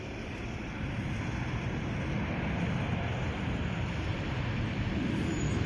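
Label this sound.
jet aircraft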